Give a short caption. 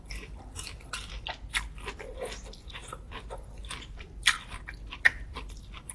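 Close-miked chewing and biting of garlic butter prawns and baby corn, with irregular sharp crunches and wet mouth clicks.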